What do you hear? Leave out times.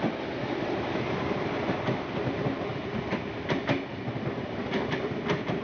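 Passenger carriages of a steam-hauled train rolling past close by, wheels clicking steadily over the rail joints.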